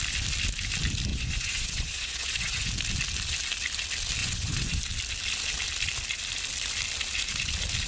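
Water spraying steadily from a garden hose spray nozzle onto dry ground, a continuous hiss, with wind buffeting the microphone in low gusts.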